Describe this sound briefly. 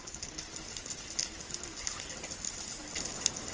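Underwater ambience picked up by a diving camera in its housing: a steady high hiss with a dense, irregular crackle of small clicks.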